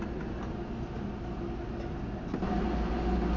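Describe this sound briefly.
Steady kitchen machine noise and hum.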